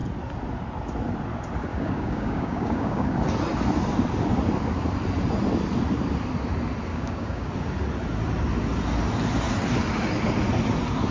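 City street traffic: vehicles passing by on the road, the noise swelling about three seconds in and again near the end.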